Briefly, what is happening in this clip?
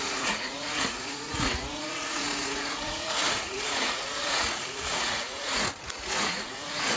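Handheld grass trimmer running as it cuts grass. Its motor whine dips and recovers in pitch again and again as the head bites into the grass, with scattered sharp clicks from the cutting head.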